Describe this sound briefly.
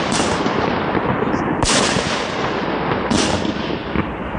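Aerial firework shells bursting in a professional display.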